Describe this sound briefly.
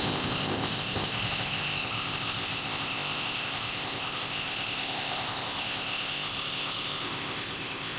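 Sawmill saw machinery running steadily, a high whine over a low mechanical drone and rattle.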